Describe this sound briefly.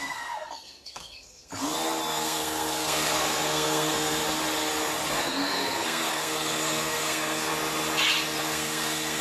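Electric pressure washer running, its motor and pump humming steadily under the hiss of the water jet.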